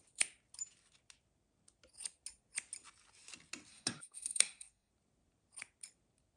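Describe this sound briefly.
Steel scissors snipping through a doll's hair: runs of quick, sharp snips.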